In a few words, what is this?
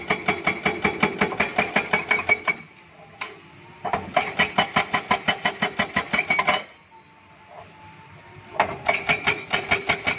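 hydraulic breaker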